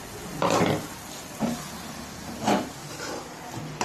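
Steel slotted spatula scraping through thick, cooked wheat halwa against the pan: three short scrapes, the first and loudest about half a second in.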